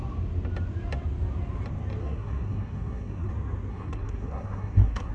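Light scattered ticks and clicks from hands handling a wooden axe handle and axe head, over a low steady rumble, with one dull thump a little past four and a half seconds in.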